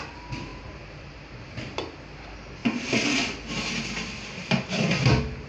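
A steel plate scooping cooked rice pulao out of a large aluminium cooking pot: a few light clinks of metal on metal, then longer scraping and rustling of rice against the metal over the second half, ending with a sharper knock.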